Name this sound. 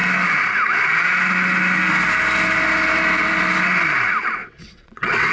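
chainsaw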